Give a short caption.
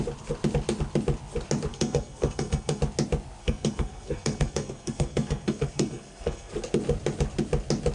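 A floor-standing bicycle pump worked by hand in quick strokes, pumping air through a Schrader valve into a PVC air cannon's pressure chamber.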